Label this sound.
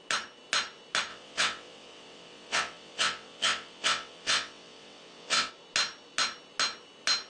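hammer and anvil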